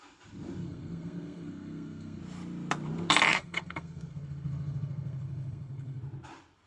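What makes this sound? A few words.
motor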